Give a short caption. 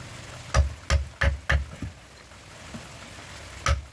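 A heavy steel blade chopping a block of wood to shape a knife handle: quick bursts of sharp knocking strikes, four to eight in a row, separated by short pauses.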